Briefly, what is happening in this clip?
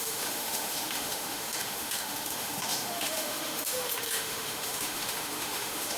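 Chicken thigh pieces sizzling in a frying pan covered with a glass lid: a steady frying hiss with scattered sharp pops and spits.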